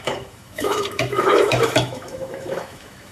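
Sanitizing solution gurgling and splashing as it runs through plastic siphon tubing and a bottling wand into a plastic graduated cylinder, for about a second and a half from half a second in. A short click comes just before.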